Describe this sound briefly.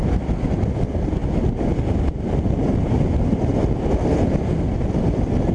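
Yamaha DragStar Classic motorcycle under way, its V-twin engine running steadily beneath heavy wind noise on the microphone.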